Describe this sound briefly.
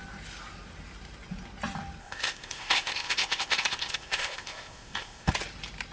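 A spatula stirring a milky sauce in a frying pan on the stove, scraping and knocking against the pan again and again while the sauce simmers.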